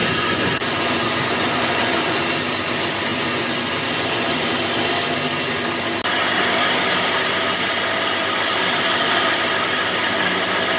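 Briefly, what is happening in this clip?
Band saw running and cutting through a thick curved wooden block: a steady motor tone under the rasp of the blade in the wood.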